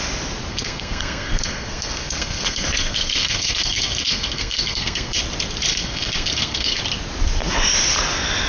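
Computer keyboard typing: a quick run of key clicks in the middle, with a few single clicks before it.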